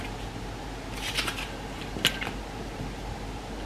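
A ceramic gingerbread teapot being handled and turned over: a short rustle about a second in, then a single sharp tap a little after two seconds.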